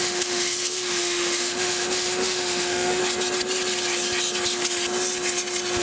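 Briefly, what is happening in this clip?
Shop vacuum running with a steady, even hum while its hose nozzle is worked over car floor carpet.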